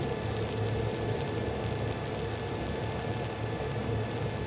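Gas-shielded (dual-shield) flux-cored welding arc crackling steadily as a bead is run. The arc is set 3 volts low, at 23.5 V with 450 in/min wire feed, so it runs shorter and throws a little more hard spatter.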